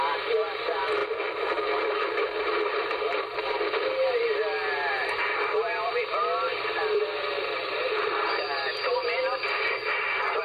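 A distant station's reply coming through a radio transceiver's speaker: a voice, thin and narrow-sounding, under steady static hiss.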